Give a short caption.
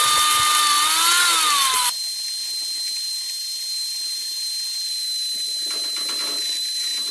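Small motor of a model mini tractor whining steadily as it drives a miniature fodder-cutting machine. The pitch sags and recovers several times as handfuls of grass load the cutter.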